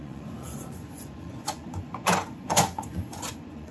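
Laminating pouches and paper sheets being handled on a tabletop, giving a short run of sharp plastic crinkles and taps, the two loudest close together about two and a half seconds in.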